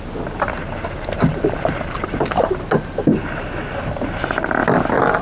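Irregular knocks and clicks on a small fishing boat, with a quick run of ticks about five seconds in.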